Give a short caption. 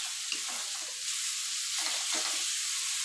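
Ground onion, garlic and green chilli paste sizzling in oil in a metal kadhai, with a steady hiss of frying.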